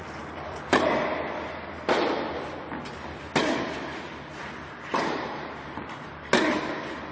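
A tennis rally: about five sharp racket strikes on the ball, roughly a second and a half apart, each echoing under the roof of the covered court. Fainter knocks of the ball bouncing fall between them.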